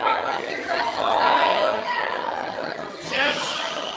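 Several people talking at once in a large room: overlapping, unclear chatter with no single voice standing out.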